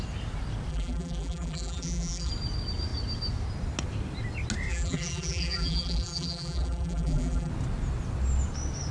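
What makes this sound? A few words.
songbird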